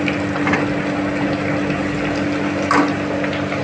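Sliced onions sizzling steadily as they deep-fry in hot oil in a kadhai, with a single short knock of the slotted metal spoon against the pan about three seconds in.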